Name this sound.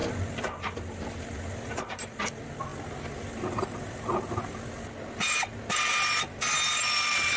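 power tool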